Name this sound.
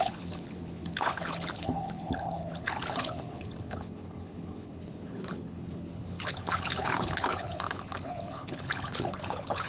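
water splashing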